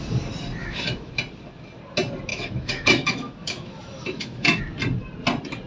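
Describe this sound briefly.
Irregular clicks and light metallic knocks from hands working on an opened laminator's sheet-metal frame and roller assembly, unfastening the heater rod.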